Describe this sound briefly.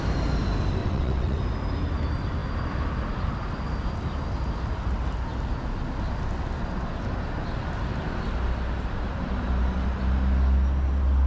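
City street traffic: vehicles passing steadily.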